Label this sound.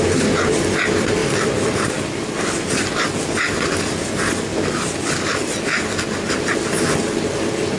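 crochet hook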